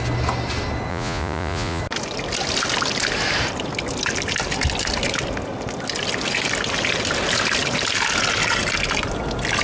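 Water poured from a plastic bucket trickling and splashing onto the soil of a potted plant, starting about two seconds in after a low steady hum.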